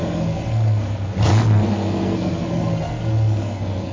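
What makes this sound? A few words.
truck engine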